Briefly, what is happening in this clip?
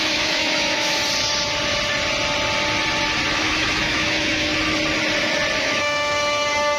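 Holztek CNC nesting router running on a wood panel: a steady whine from the spindle over a constant hiss of cutting.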